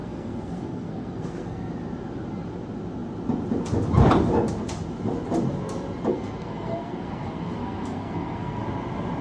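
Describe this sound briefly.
Hitachi IGBT VVVF inverter and traction motors of an 815 series electric train pulling away.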